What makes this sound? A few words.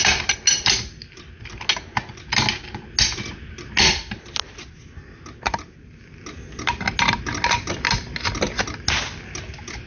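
pull station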